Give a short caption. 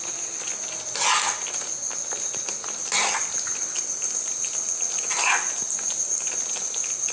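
Thick tomato pizza sauce sizzling and bubbling in a nonstick pan as a spatula scrapes it into a small bowl, with about half a dozen sharp knocks of the spatula against pan and bowl.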